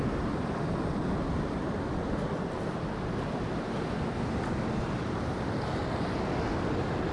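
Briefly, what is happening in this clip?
Sea surf washing over rocks and breaking on the shore, with wind rumbling on the microphone.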